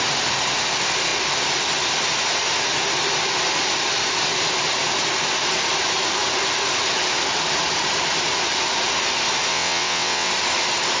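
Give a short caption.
Milwaukee wall-mounted core drill running steadily as it bores into a concrete wall, a loud, even whir.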